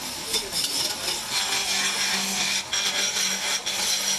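Wood lathe turning: a hand chisel cutting into a spinning wooden spindle, a continuous rasping, scraping hiss. A low steady hum joins it about halfway through.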